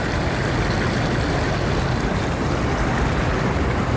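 Small creek running over rocks, a steady rush of water.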